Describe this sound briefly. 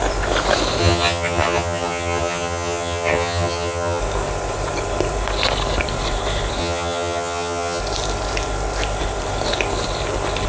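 Close-up chewing of grilled sausage with the mouth closed: soft wet smacks and small clicks at an irregular pace, over a faint steady hum.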